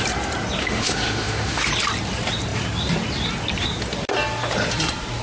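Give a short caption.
Raw, wet chicken wings being handled in a bamboo basket: scattered soft clicks and drips.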